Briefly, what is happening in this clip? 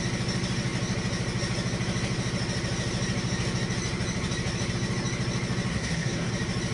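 Foton dump truck's diesel engine running steadily.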